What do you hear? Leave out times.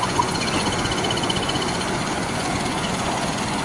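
Diesel engine of a Tata Hitachi crawler excavator running steadily under load while it works its boom and tracks.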